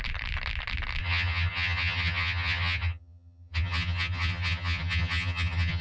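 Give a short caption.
Rapid typing on an INKC65 mechanical keyboard with CIY Asura switches and Domikey Productivity keycaps.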